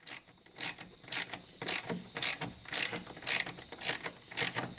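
Socket ratchet clicking in short repeated strokes, about two a second, as it turns a 13 mm socket on a wobble extension to loosen the nuts holding the brake master cylinder to the booster.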